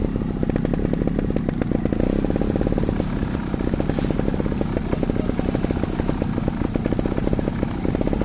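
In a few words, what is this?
motorcycle engine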